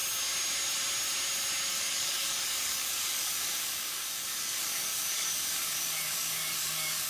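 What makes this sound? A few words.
welder, grinder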